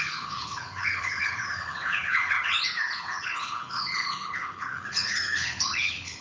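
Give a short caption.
Caged white-rumped shamas singing: a fast, unbroken stream of varied whistled phrases, rapid up-and-down glides and harsh chattering notes.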